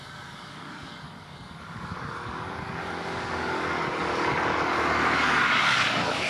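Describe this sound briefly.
Single-engine turboprop of a Cessna 208B Grand Caravan EX amphibious floatplane running as the plane rolls and taxis past.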